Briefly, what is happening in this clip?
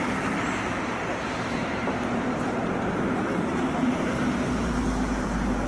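A city tram in motion, heard from aboard: a steady running rumble and hiss from wheels and motor, mixed with street traffic.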